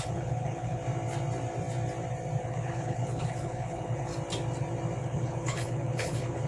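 Steady low mechanical hum, with a few faint scattered clicks of chewing and a fork against the plate while eating noodles.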